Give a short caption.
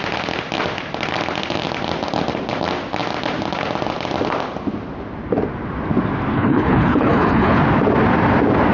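A long string of firecrackers going off on the ground.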